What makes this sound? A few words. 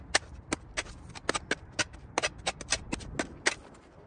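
scraping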